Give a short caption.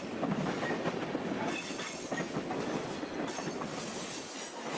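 Train cars rolling past, wheels clicking over rail joints, with a thin high-pitched wheel squeal now and then.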